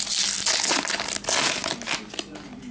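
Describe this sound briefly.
Plastic wrapper of a Donruss soccer trading-card pack crinkling and tearing as it is opened.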